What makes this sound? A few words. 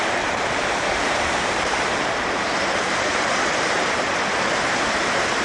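weir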